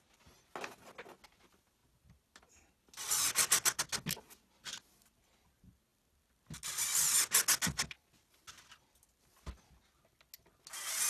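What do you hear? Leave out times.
Compact Bosch cordless drill-driver driving screws through metal brackets, in about six short runs of a steady whine, each ending in a quick rattle of clicks as the screw goes home.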